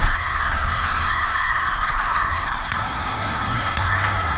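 Police motorcycle siren sounding continuously with a fast warble, its pitch slowly sagging and rising again, over the motorcycle's engine running at speed.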